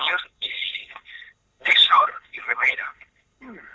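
A person speaking over a telephone line, thin and narrow-sounding, in short phrases with brief pauses.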